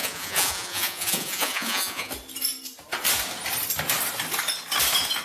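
Repeated crashing and clattering as a man smashes and knocks things around a cluttered desk, with bottles and cans clinking among the hits.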